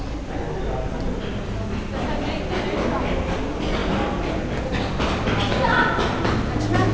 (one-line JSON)
{"title": "Perugia, Italy - in the stairs", "date": "2014-05-23 13:04:00", "description": "people walking and speaking, a mendicant softly singing on a machine drone.", "latitude": "43.11", "longitude": "12.39", "altitude": "463", "timezone": "Europe/Rome"}